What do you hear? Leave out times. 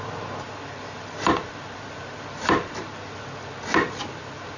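Kitchen knife chopping through a thick peeled white root vegetable onto a wooden cutting board: slow single chops, each a sharp knock of the blade on the board.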